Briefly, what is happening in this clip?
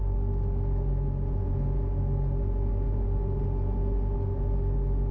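Bobcat T650 compact track loader's diesel engine running steadily, heard from inside the operator's cab.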